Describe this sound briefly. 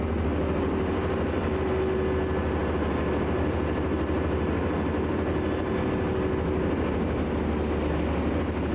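A catamaran's engines running steadily while under way, a constant low drone mixed with the rush of its churning wake.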